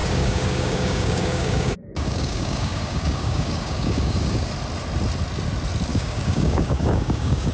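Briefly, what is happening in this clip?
Vintage farm tractor engines running steadily with a pull-type corn picker working behind.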